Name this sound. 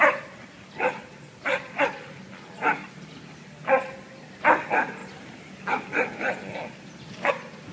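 dog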